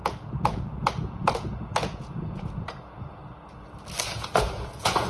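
Sharp cracks and knocks of breaking wood, about ten in a row at uneven spacing and strongest near the end, as a sawn-off tree crown breaks away and falls through the branches.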